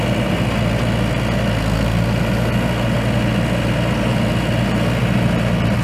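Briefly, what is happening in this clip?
Turbo diesel engine idling steadily, just after starting, with a steady high whine over the low idle.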